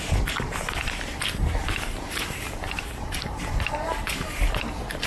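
Footsteps at a steady walking pace on a wet asphalt road, short crisp steps two to three a second. A brief low rumble sounds right at the start.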